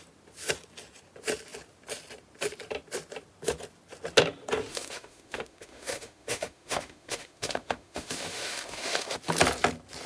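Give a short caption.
Hands squeezing and kneading slime, making dense, rapid crackling pops and squelches.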